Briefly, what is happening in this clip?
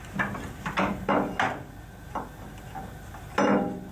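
Long metal tool scraping and knocking as cinders are raked out of a steam locomotive's open smokebox into a metal chute. It is an irregular string of sharp clanks and scrapes, about a dozen in all.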